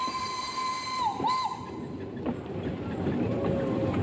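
Steam whistle of a B25 rack-tank steam locomotive giving one long steady blast that stops about one and a half seconds in, then two quick short toots. After that, the locomotive rolls on more quietly with light clicks from the rails.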